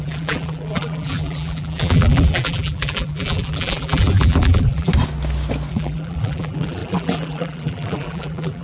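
Front door being shut and locked with a key: clicks, a jangle of keys and heavy knocks from the door and lock, the loudest about one and a half and three and a half seconds in. Footsteps on paving follow, over a steady low hum.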